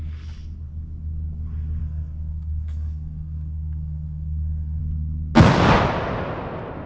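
A single rifle shot from a scoped bolt-action rifle, about five and a half seconds in, after a low steady hum; the report rings out and fades over about two seconds.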